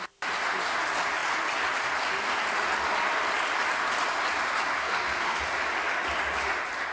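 Applause from many members of parliament clapping at the close of a speech. It drops out for a split second just after it starts, then runs on evenly and fades out near the end.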